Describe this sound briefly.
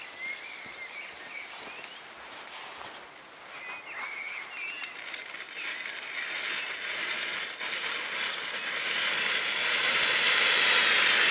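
Birds chirping for the first two-thirds.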